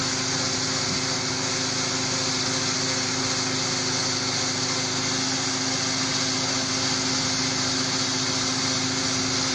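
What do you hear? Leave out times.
Massey Ferguson 9500 tractor's diesel engine running steadily under load, driving a clay mixer machine that pushes out wet clay.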